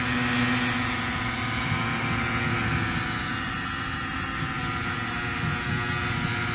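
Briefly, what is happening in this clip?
Eachine E58 mini quadcopter hovering close by, its propellers buzzing with a steady whine made of many pitches that waver slightly as it holds position.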